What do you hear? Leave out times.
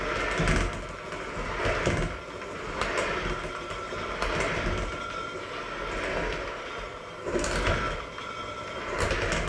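Electric hand mixer running with its beaters in a stainless steel bowl of dough.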